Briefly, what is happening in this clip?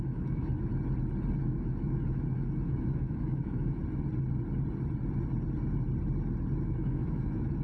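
Steady drone of a jet airliner's engines and rushing airflow heard from inside the passenger cabin during the descent to land, with a constant low hum underneath.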